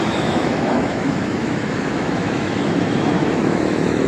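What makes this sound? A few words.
jet aircraft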